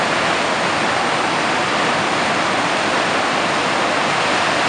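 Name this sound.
river rapids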